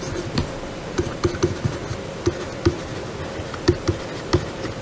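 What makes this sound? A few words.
pen writing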